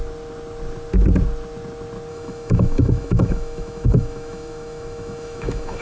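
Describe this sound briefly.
Computer keyboard keystrokes, typed in short scattered clusters with pauses between them, over a steady electrical hum.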